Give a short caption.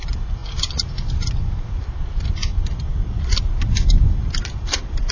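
Zip-line carabiners and clips clinking and clicking against each other, many irregular sharp clicks, over a steady low rumble.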